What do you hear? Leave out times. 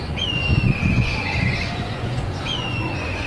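Black kites calling.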